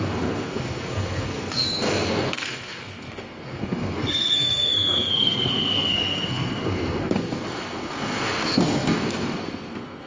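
Diwali firecrackers and fireworks going off in a steady crackle and hiss, with a few sharp cracks. A short high whistle comes about one and a half seconds in, and a longer whistle slowly falls in pitch from about three and a half to six and a half seconds in.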